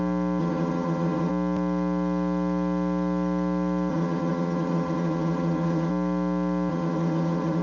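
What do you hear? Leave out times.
Steady electrical mains hum, a low buzz that holds unchanged.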